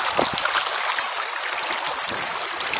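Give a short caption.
Steady rush of river current, with splashing from a hooked brown trout thrashing at the surface as it is brought in.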